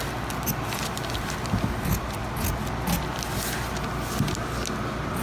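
Scissors cutting through folded fabric along a pinned paper pattern: a run of faint, irregular snips.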